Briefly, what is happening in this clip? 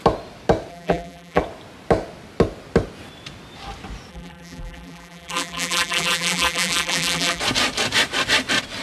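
Hand work on logs.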